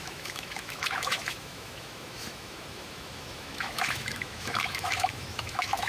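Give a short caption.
Shallow creek water splashing and trickling in two spells of short, irregular splashes, over the steady faint hiss of the flowing stream.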